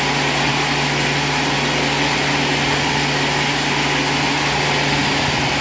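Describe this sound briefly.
Large band sawmill running and ripping a red oak log: a steady, loud machine drone with the blade sawing through the wood.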